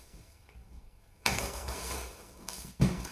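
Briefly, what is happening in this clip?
Packing tape on a cardboard box being cut and the flaps worked open: scraping, tearing and rustling of cardboard in short bursts.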